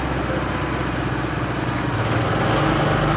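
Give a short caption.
Crane truck's diesel engine running steadily.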